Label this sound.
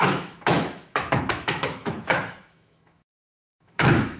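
tap shoes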